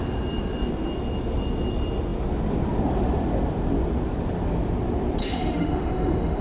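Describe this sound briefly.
Hong Kong Light Rail trains running through the stop: a steady low rumble of rolling cars as one train pulls out and others come in around a curve.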